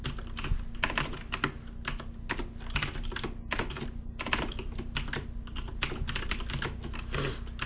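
Typing on a computer keyboard: key clicks in quick, irregular runs with short pauses between them.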